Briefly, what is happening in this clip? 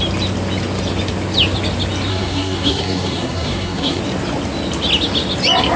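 Small songbirds chirping, many short high calls scattered throughout.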